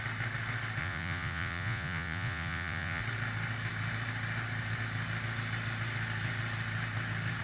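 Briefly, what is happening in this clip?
Ford 6.0L Power Stroke V8 turbo-diesel idling steadily on a cold morning just after a cold start, with a strong high rushing sound over the low engine note.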